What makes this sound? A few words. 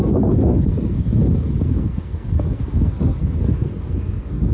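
wind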